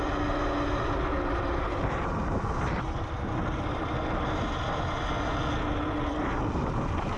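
Talaria Sting R electric dirt bike being ridden, its electric motor giving a steady whine that drops out twice. Heavy wind rumble on the microphone runs under it.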